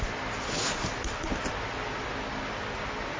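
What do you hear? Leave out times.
Computer keyboard keys clicking.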